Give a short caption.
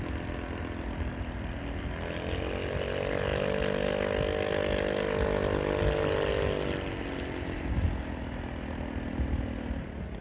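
Rusi RFi175 motorcycle engine running under way on a winding downhill road.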